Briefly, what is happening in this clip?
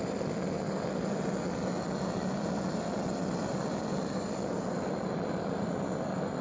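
Homemade Tesla pulse-detonation engine running on LPG and compressed air: a loud, continuous combustion roar with a steady low buzzing hum and a faint high whistle. The engine is holding its resonance, firing steadily.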